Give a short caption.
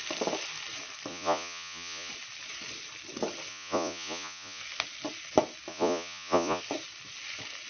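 Diced carrots, beans, onion and green chillies sizzling in oil in a steel kadai, with a steady hiss. A perforated steel ladle scrapes and clinks against the pan in two spells of stirring.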